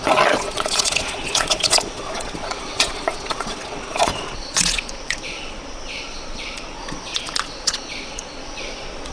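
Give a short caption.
Oil sizzling in an iron kadai as shallots, curry leaves and dried red chillies fry for a tempering, stirred with a spoon.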